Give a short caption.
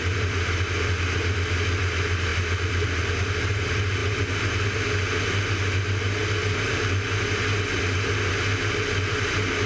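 Van's RV-9A's piston engine and propeller droning steadily in level flight, heard from a camera outside on the wing, with a steady rush of airflow over it.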